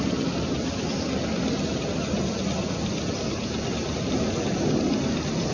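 Airbus A321 airliner on final approach with its landing gear down, its jet engines giving a steady rumble that grows slightly louder near the end.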